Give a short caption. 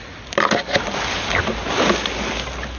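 Footsteps and rustling through grass and undergrowth: a scattering of separate short crunches and brushes. A steady high-pitched insect drone runs underneath.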